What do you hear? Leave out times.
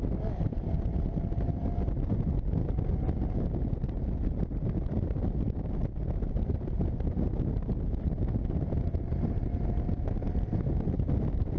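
Porsche Boxster Spyder's 3.8-litre flat-six engine pulling with rising revs several times, heard from the open cockpit. Heavy wind and road rumble lie over it throughout.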